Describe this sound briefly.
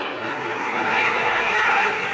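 Propeller plane's piston engine droning steadily.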